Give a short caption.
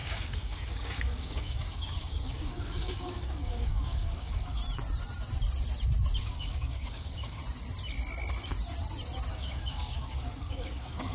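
A steady, high-pitched chorus of crickets and other insects, over a low rumble with a few faint knocks.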